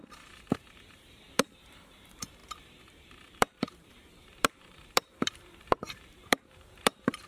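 Heavy meat cleaver chopping mutton ribs on a wooden log chopping block: about fourteen sharp single blows at irregular intervals, sometimes two in quick succession.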